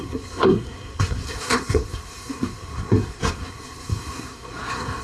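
Footsteps going from gravel onto a wooden plywood floor, with irregular knocks and thuds. One sharp knock about half a second in is the loudest.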